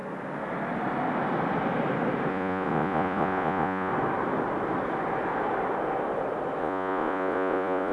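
Airbus A350 jet engines (Rolls-Royce Trent XWB turbofans) running at high thrust: a broad roar with a faint steady whine, swelling about half a second in and then holding steady.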